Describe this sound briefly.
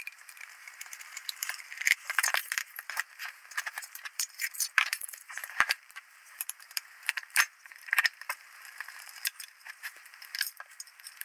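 Screwdriver clicking and scraping on screws inside the metal housing of a Vinten Vicon 78-400 flare dispenser unit as screws are undone, with many irregular small metallic clinks and rattles.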